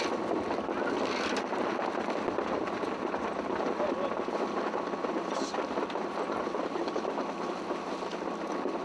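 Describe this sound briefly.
Mainsail being hoisted on a sailing yacht.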